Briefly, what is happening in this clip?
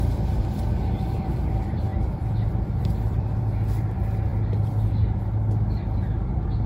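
Steady low motor hum.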